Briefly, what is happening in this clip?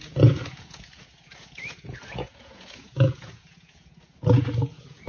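Lions growling and snarling in a contest over an impala kill in a tree.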